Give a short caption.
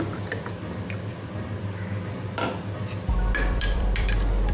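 Metal spoon stirring a thick mango drink in a cut-glass tumbler, clinking against the glass again and again.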